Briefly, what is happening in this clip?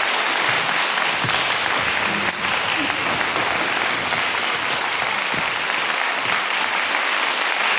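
The orchestra's final chord rings away in the hall.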